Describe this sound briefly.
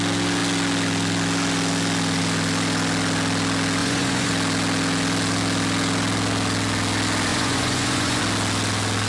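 V8 engine of a David Brown 1210 tractor running loud at high, steady revs while pulling a weight-transfer sled.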